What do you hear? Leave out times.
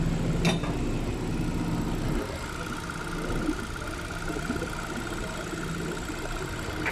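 Hyundai Accent engine idling steadily with the air conditioning running, its A/C freshly recharged after a condenser leak repair.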